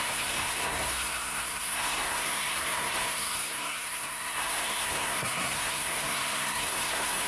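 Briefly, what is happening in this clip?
Band saw mill resawing soft red durian wood into boards. The blade noise swells each time a board is fed through and eases between passes, over the saw's steady motor hum.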